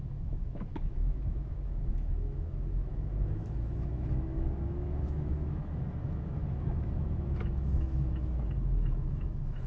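Inside the cabin of a 2017 Mazda Miata RF on the move: a steady low drone of the four-cylinder engine and road rumble, with a faint engine note that rises in pitch a few seconds in and again near the end, and a couple of light clicks.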